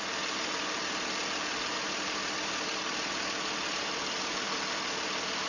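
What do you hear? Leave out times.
2012 Dodge Durango's 3.6-litre Pentastar V6 idling steadily, heard close up in the engine bay. It is running with a cylinder-3 misfire (P0303) that the mechanic puts down to a compression difference in that cylinder.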